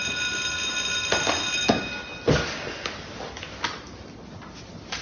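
A steady, high-pitched ringing with many tones sounding together stops abruptly about two seconds in. A few light clicks and rustles of handling follow.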